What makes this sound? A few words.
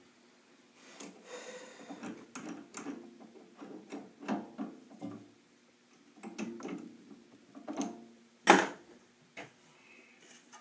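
drill press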